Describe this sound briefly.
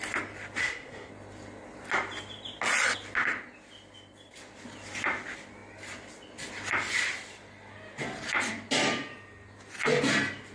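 Large steel kitchen knife slicing fresh strawberries on a wooden cutting board.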